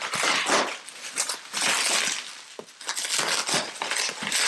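Bubble wrap crinkling and rustling as it is pulled and handled off a wrapped chair backrest, in three bouts, the last one the longest.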